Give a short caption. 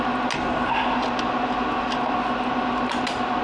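A few sharp metal clicks as the battery tray of an IBM 2145 rack UPS is worked loose from its bay.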